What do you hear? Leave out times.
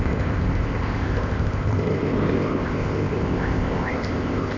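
Busy city street ambience: passers-by talking and road traffic.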